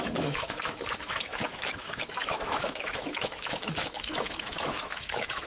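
Pigs chomping and crunching corn, a dense run of irregular crunches and wet smacks, with a short grunt right at the start.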